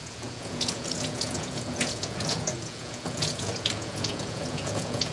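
Kitchen tap running into a stainless steel sink, the stream splashing over hands as small Japanese sardines (maiwashi) are rinsed and cleaned one at a time. Irregular small splashes and clicks come on top of the steady run of water.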